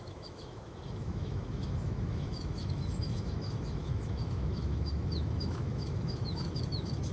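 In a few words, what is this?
birds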